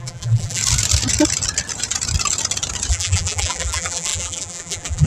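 A flock of domestic pigeons taking off, their wings making a rapid, dense clatter that starts about half a second in.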